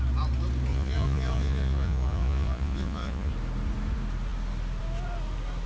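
Street traffic with a low rumble on the phone microphone that breaks up about three seconds in, and indistinct voices talking.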